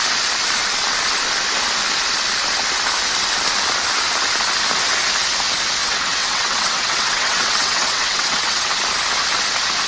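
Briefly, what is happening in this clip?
Crab shells deep-frying in hot oil, a steady sizzling hiss.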